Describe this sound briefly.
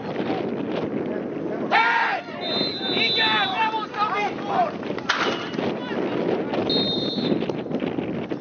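Outdoor youth football match: players and coaches shouting in short calls.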